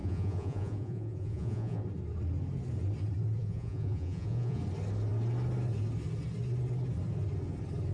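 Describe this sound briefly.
Engines of several battered stock half-ton pickup trucks running in a demolition derby: a steady low rumble whose pitch rises and falls as they rev.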